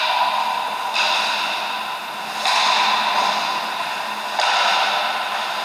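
Ice hockey skate blades scraping hard across the ice: four sudden hissing scrapes about one and a half to two seconds apart, each fading away over a second or so.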